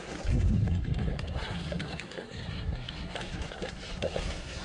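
Spinning reel being cranked in while a hooked trout is played, with small clicking ticks. A low rumble on the microphone starts about half a second in and is the loudest part.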